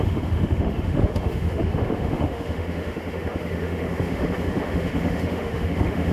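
Fishing boat's engine running steadily, a low hum with some wind-like noise over it.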